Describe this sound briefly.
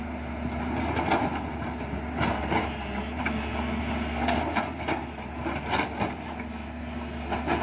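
JCB tracked excavator's diesel engine running steadily under load while it digs into an earth-and-rock hillside, with frequent irregular knocks and clunks as the bucket strikes soil and stone.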